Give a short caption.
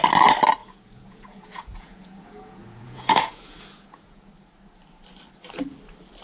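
Metal bicycle brake parts, a hydraulic disc brake caliper and its bolts, clattering against a stainless steel bowl.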